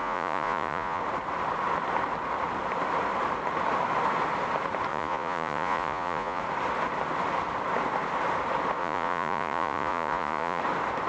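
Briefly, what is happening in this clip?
Steady road noise of a moving car heard from inside: an even rush of tyres and wind with no changes.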